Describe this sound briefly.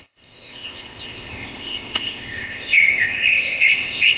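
Small birds chirping in repeated bouts of quick, high chirps over a faint steady background.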